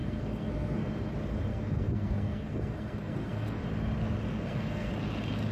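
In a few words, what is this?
warning beeper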